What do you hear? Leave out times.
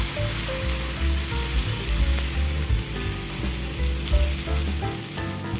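Ragi dosa batter sizzling on a hot, oiled dosa tawa as it is poured and spread out in circles with a steel ladle.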